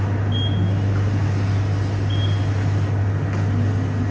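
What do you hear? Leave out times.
Café bar room tone: a steady low hum with a few short knocks and clinks at the counter.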